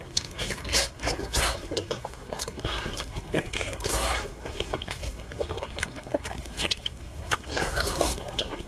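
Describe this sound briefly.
Close-miked eating sounds: wet biting, chewing and crunching as a sauce-covered piece of braised meat is torn apart and eaten, in a dense run of irregular clicks and crackles.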